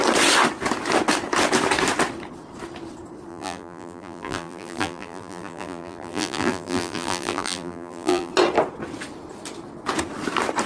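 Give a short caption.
Plastic cat litter bags crinkling and rustling in irregular bursts as they are handled and shifted on a table.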